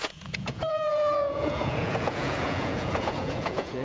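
A passenger train's horn sounds once for about a second, dropping slightly in pitch, then the train runs past with a steady rush of wheels on rail and a clatter of wheel clicks.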